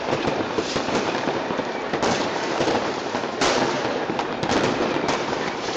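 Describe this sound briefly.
New Year's Eve fireworks and firecrackers going off all over a city at once: a dense, unbroken crackling with countless overlapping bangs.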